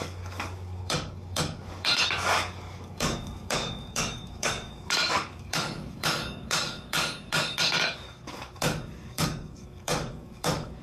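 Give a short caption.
Blacksmith's hand hammer striking a red-hot steel bar on an anvil, drawing out the jaws of a pair of tongs.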